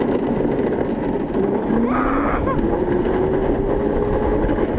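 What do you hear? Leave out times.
Electric motor of a Razor go-kart whining as it pulls away.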